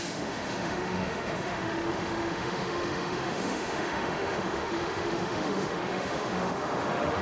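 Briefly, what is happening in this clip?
Freight train cars rolling past at close range: a steady rumble and clatter of steel wheels on the rails, with high-pitched wheel squeal coming and going.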